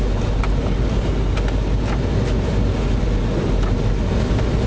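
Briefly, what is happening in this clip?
Steady low rumble of a Toyota 4x4 pickup's engine and drivetrain heard inside the cab as it crawls slowly along a wet, muddy dirt trail, with occasional light clicks and rattles.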